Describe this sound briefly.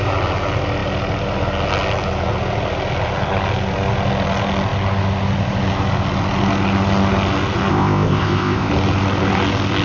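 Light helicopter's main rotor and engine running steadily as it hovers low and sets down on its landing pad.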